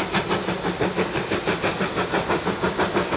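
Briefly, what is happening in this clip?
Steam locomotive exhaust beats, a rapid, regular chuffing that grows steadily louder as the engine approaches.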